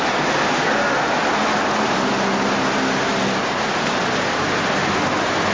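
Steady, dense din of a busy street with faint voices mixed in.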